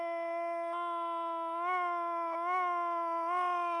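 A radio football commentator's long held goal shout, one sustained "gooool" at a near-steady pitch with slight wavers, calling a goal just scored.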